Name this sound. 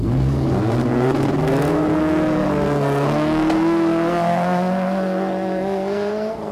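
car engine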